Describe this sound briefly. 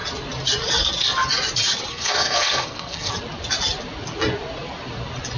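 Foil wrappers of Bowman baseball card packs crinkling and tearing as the packs are ripped open, with cards handled and shuffled in between.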